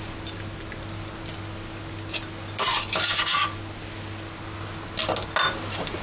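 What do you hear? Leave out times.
Kitchen knife dicing scallion on a plastic cutting board.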